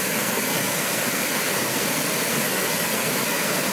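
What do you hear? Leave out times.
Steady rushing of a wide 15-foot waterfall pouring into the pool below, with no breaks.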